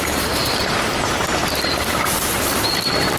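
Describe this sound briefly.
A dry grass and bark tinder bundle rustling and crackling faintly as it is worked in the hands to nurse a flint-and-steel ember toward flame. Short, high bird chirps come now and then.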